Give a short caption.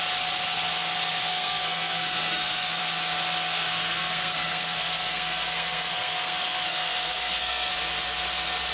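Brother Speedio S700X1 CNC machining center running a dry cycle program, with no part being cut: a steady machine hum with several held tones, under the hiss of flood coolant spraying inside the enclosure.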